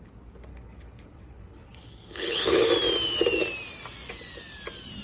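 Cordless drill-driver driving a screw into a door lock's mortise faceplate. About two and a half seconds in its motor whines up and runs for just over a second, then the pitch slides down as the motor spins down.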